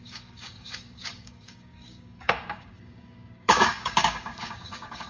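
Kitchen clatter: a metal utensil clinking and knocking against pans and dishes, with one sharp knock about two and a half seconds in and a quick run of clinks a little before four seconds.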